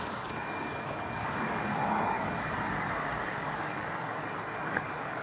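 Insects chirping outdoors in a steady high-pitched pulse, several chirps a second, over a distant rushing noise that swells to a peak mid-way and fades again.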